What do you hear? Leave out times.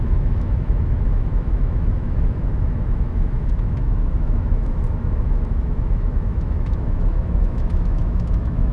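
Steady road and tyre rumble inside the cabin of a 2012 BMW 535i (F10) under way, with the turbocharged straight-six engine faintly audible.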